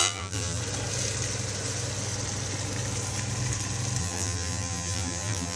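A steady low motor hum with an even hiss over it, like a kitchen fan running. A short metallic clink comes right at the start.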